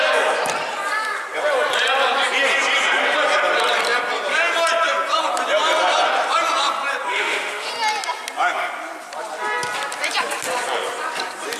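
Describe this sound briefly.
Several people's voices calling and talking over one another, echoing in a large hall, with a few short knocks among them.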